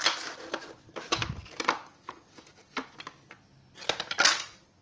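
Plywood boards and a metal amplifier front panel being handled and moved about: clattering knocks and scraping in three bursts, with a dull thump about one and a half seconds in.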